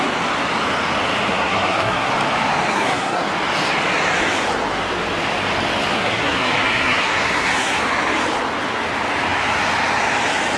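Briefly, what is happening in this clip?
Road traffic noise as cars pass a cyclist on the road.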